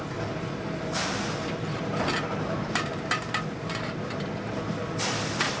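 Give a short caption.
Hand hammer striking a steel shovel blade held in tongs on a steel anvil beam.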